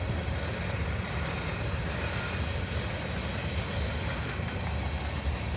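Freight train running past, a steady low rumble.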